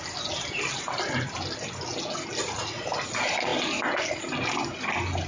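Wooden spatula stirring thick duck roast gravy in a pan, with wet sloshing and a couple of sharp knocks against the pan about halfway through; the gravy bubbles faintly on the flame.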